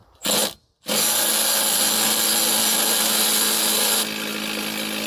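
Cordless power tool turning a socket on a strut-brace bolt: a short burst, then running steadily for about three seconds, dropping to a lower level partway through and stopping near the end. The bolt is not coming off, which the worker suspects is because there is a nut on the back of it.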